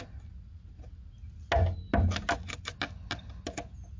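Hammer tapping a flat screwdriver wedged against the sleeve of a wheel lock nut, metal on metal: one sharp strike about one and a half seconds in, then a run of lighter taps, four or five a second. The sleeve is being driven loose so a bolt extractor can grip the lock nut underneath.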